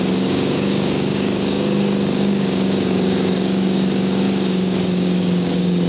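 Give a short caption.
A pulling tractor's engine runs hard at full throttle at a steady pitch.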